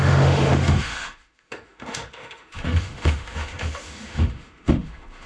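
Cordless drill running steadily for about a second and a half, working at a dryer vent fitting, then stopping. After it, a series of light knocks and clicks as the vent piece is handled and pressed into the wall opening.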